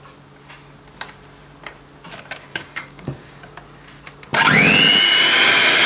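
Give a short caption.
A few light clicks.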